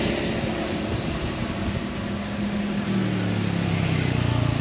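Motorcycle engine running, growing louder over the last two seconds as it approaches.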